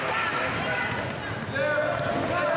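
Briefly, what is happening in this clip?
A basketball bounced on a hardwood gym floor in a large echoing hall.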